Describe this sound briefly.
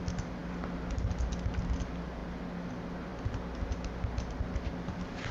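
Typing on a computer keyboard in a few short bursts of keystrokes, over a steady low hum.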